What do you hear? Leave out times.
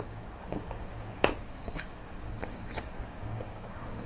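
Light plastic handling sounds from a flexible matte screen-protector film as its protective liner and pull-tab are peeled.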